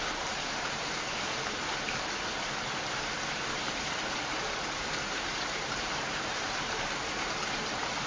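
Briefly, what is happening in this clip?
Steady rain falling: an even hiss with no change in level.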